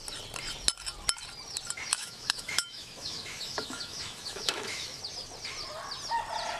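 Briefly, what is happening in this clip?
Squid pieces and chopped garlic sizzling in hot oil in a wok, stirred and scraped with a metal spatula.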